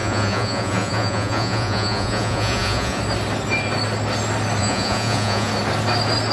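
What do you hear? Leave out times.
Zoomlion crawler bulldozer pushing rock and dirt: its diesel engine runs under load while the steel tracks grind and squeal.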